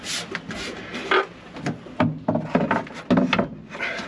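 Victron MultiPlus-II inverter casing scraping and knocking against its wall bracket and plywood backboard as it is hung in place: a series of irregular rubs and clicks.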